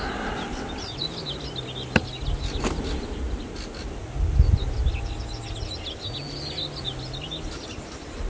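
Small birds chirping and singing in the background, many short high notes. An insect buzzes close by in a low steady hum that starts and stops three times.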